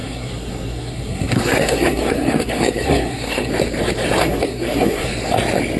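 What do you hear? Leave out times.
A bulldog plays in a lawn sprinkler's spray close to the microphone.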